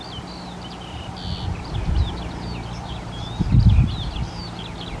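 Small birds chirping and twittering busily, with low rumbling buffets, the loudest a little under four seconds in.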